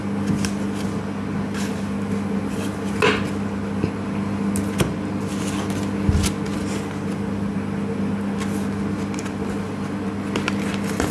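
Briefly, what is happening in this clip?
Pokémon trading cards being handled and set down on a playmat.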